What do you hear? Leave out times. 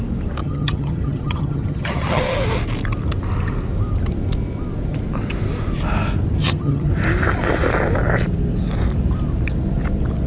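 Close-up eating sounds of juicy orange segments being bitten, chewed and sucked: small wet clicks and smacks.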